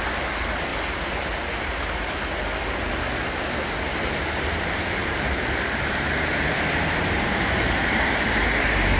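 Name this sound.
river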